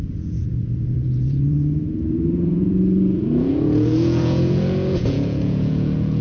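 A car accelerating on a nearby road: its engine pitch climbs in steps and glides upward about three seconds in, with a rush of tyre noise as it goes by around three and a half to four and a half seconds in.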